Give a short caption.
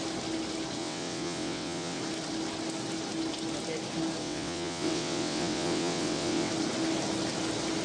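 Gear shaping machine cutting an internal helical gear under a flood of cutting oil: a steady splashing hiss of coolant with a steady low hum underneath.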